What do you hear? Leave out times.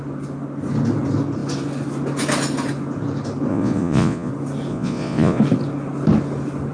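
Kitchen clatter as plastic containers and kitchen items are handled.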